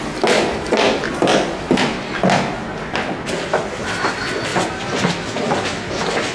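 Footsteps of hard-soled shoes on a tiled floor, about two sharp steps a second; the first half-dozen are loud, and the rest are fainter.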